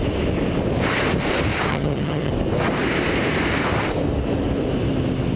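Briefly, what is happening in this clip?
Honda CBR1000RR Fireblade's inline-four engine pulling hard.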